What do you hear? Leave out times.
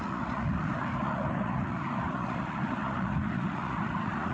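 Steady outdoor background rumble, a continuous noisy hiss and roar with no clear pitch and no bird call.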